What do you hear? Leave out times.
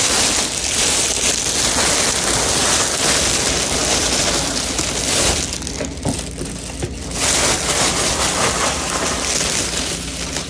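Brown paper bag and wrapping crinkling and rustling as they are handled.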